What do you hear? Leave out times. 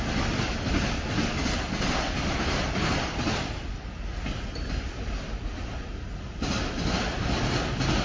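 Autorack freight cars rolling past on the rails: a loud, steady rumble of steel wheels with recurring clacks as they cross the rail joints.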